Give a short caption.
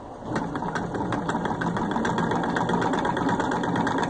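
Serviced antique Willcox & Gibbs chain-stitch sewing machine, hand-cranked, stitching through cloth with a rapid, even ticking of its mechanism.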